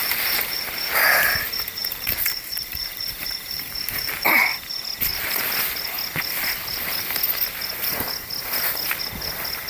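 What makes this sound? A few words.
crickets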